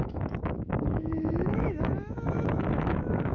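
Strong wind buffeting the microphone throughout, with a man's wordless vocal sounds over it, including one held cry that rises in pitch about a second in.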